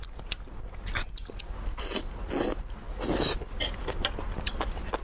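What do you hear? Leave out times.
Eating sounds of sauce-coated enoki mushrooms: wet chewing and short crunchy bites.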